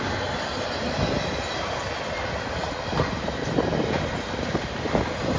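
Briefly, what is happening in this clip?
Double-stack intermodal freight train passing at speed.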